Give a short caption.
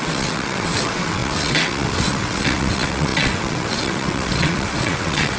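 Knife scraping the skin off a vegetable.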